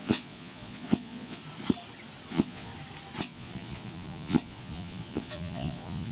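A cleaver slicing through tomatoes and knocking on a wooden chopping board, about seven sharp knocks spaced roughly three-quarters of a second apart, then fainter ones near the end.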